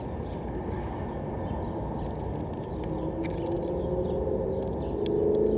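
Scattered sharp clicks of a male house finch handling and cracking sunflower seeds on a feeder tray, over a steady low rumble with a faint droning hum that slowly falls in pitch and grows a little louder near the end.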